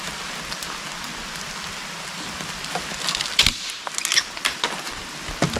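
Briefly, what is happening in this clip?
Small hatchet chopping a fallen branch on the forest floor.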